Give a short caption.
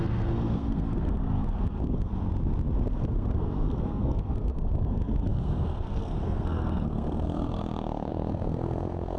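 Modified 196cc Honda GX200-type single-cylinder kart engine (a 24 hp open build) running hard as the kart laps. Its pitch climbs under acceleration and drops off as it slows.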